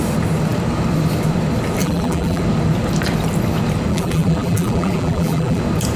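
People chewing soft pimento cheese sandwiches, with wet, squishy mouth sounds over a steady low background hum and a few faint clicks.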